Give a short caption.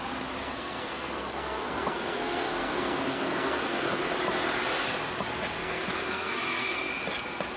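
A kitchen knife knocking against a wooden cutting board at irregular intervals as pork offal and sundae are chopped, over steady street traffic noise.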